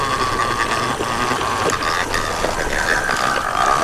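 Spyker walk-behind broadcast spreader being pushed across a lawn while it spreads granular humate, its gears and spinner giving a steady whine over faint ticking, a little louder near the end.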